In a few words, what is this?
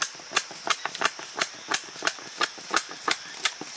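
chopping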